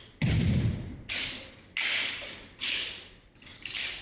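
An exhibition drill team's sharp, rhythmic slaps and stomps, about six in all, roughly one a second, each fading with a short echo. The first, about half a second in, has a heavy low thud like a foot stomp.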